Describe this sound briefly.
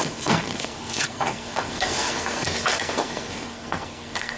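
A large cardboard box being handled and turned over by hand.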